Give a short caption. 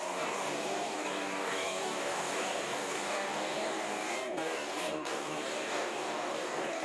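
Several motorcycle and small-car engines running and revving together as they circle the wall of a wooden well-of-death drum. Their pitches overlap and keep rising and falling.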